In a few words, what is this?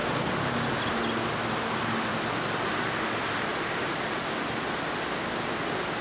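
ambient noise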